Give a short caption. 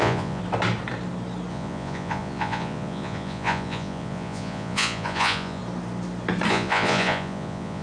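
D-cell batteries being pressed into the hard plastic battery compartment of a Hot Wheels motorized track base: about twenty irregular sharp clacks and clicks, over a low steady hum.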